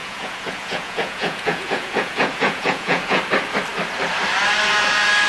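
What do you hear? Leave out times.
Steam locomotive pulling away with its train.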